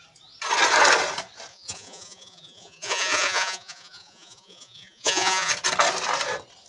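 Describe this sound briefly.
Dry bean seeds clicking and rattling against a metal pot as a hand stirs them.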